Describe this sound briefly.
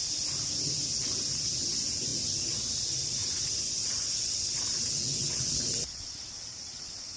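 Insects making a steady, shrill, high-pitched drone.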